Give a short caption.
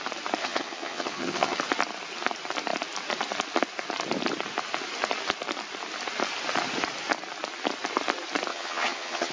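Steady rain falling on forest leaves and branches, with many separate drops ticking close by.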